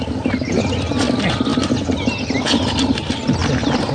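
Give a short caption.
Birds chirping and calling all through, over the sloshing and rubbing of clothes being hand-washed in a plastic basin of water.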